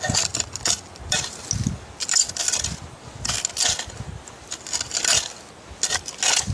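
Digging tool scraping and clinking through dump soil full of broken glass and metal debris, in a string of irregular strokes, roughly one or two a second.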